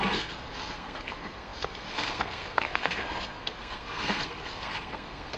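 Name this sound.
book pages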